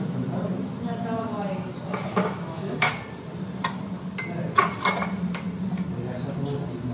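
Tea poured from a steel saucepan through a steel tea strainer into ceramic cups, with a few sharp metal clinks against the cups about two and a half to five seconds in. A cricket chirrs in a steady high trill behind it.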